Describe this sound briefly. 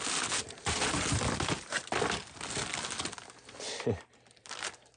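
Plastic poly bags and product packaging crinkling and rustling as hands dig through a bin of mixed merchandise, in uneven bursts with two brief pauses.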